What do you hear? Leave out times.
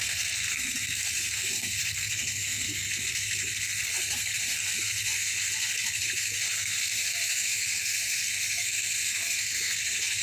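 Steady rush of water along the hull and spray of a wooden motorboat running at speed, with a constant low engine drone beneath it.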